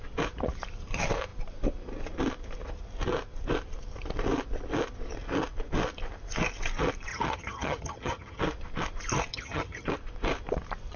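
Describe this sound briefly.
Ice coated in matcha powder being bitten and chewed: a dense run of sharp, irregular crunches.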